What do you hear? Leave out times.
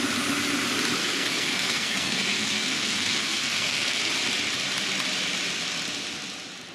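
TT-scale model trains running on the layout's track: a steady rushing noise of small wheels rolling over the rails with a faint motor hum.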